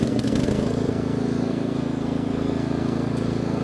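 Cub Cadet CC30H riding mower's engine starting: it catches right at the start, runs unevenly and picks up speed for about the first second, then settles into a steady run.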